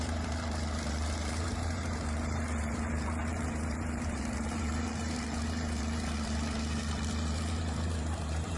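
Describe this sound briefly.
Diesel engine of a Caterpillar D6 9U crawler dozer running steadily as it tows a train of loaded freight sleighs over snow.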